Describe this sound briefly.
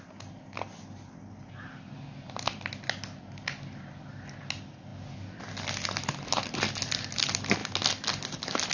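Plastic cake packets crinkling as they are handled and torn open.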